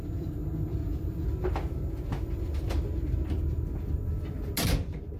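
Steady low rumble of a passenger train carriage, with a few light clicks and one loud knock about four and a half seconds in: a door in the carriage banging shut.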